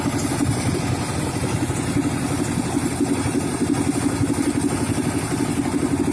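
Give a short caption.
Engine of a portable concrete mixer running steadily, with a strong low hum.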